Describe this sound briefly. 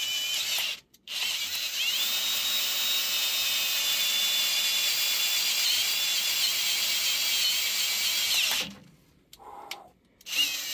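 Cordless drill running a new 5/16-inch bit into a bolt broken off deep in an engine block's threaded hole.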